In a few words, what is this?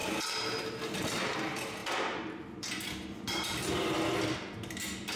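loading ramp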